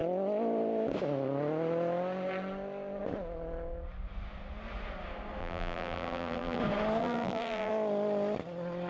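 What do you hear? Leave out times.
Mitsubishi Lancer Evo 9 rally car's turbocharged four-cylinder engine, tuned to about 470 hp, revving hard on a gravel stage. The pitch climbs and drops again and again.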